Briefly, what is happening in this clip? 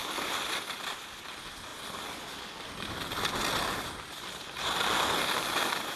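Skis scraping and hissing over packed snow during a downhill run, with wind buffeting the camera microphone.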